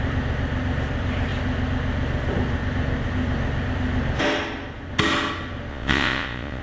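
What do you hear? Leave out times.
A mini excavator's engine runs steadily.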